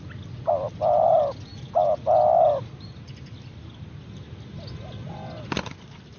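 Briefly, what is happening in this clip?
Spotted doves cooing.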